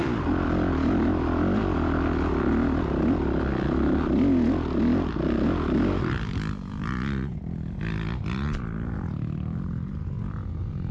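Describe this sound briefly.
Off-road dirt bike engine running under load as the bike is ridden over rough grassy ground, its pitch rising and falling with the throttle.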